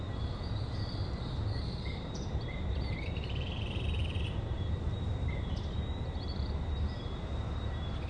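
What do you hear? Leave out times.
Rainforest ambience: a steady rush of falling water under constant high-pitched insect trilling.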